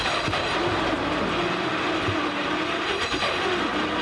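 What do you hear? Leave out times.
1947 Tatra 87's air-cooled overhead-cam V8 running at idle, its steady note broken by a few short quieter spells. Later on the pitch rises and falls with light blips of the throttle.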